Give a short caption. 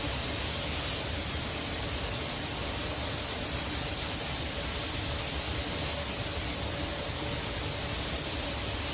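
Gravity-feed automotive spray gun hissing as it lays clear coat onto a car's rear bumper, over a steady hum from the paint booth's fans.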